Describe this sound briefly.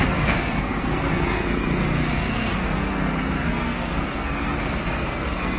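Heavy diesel trucks hauling lowbed trailers passing on the road, their engines running steadily with the rumble of tyres and trailers.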